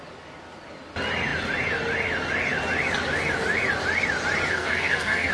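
A siren sweeping rapidly up and down in pitch, about two and a half sweeps a second, over loud street noise; it cuts in suddenly a little over a second in.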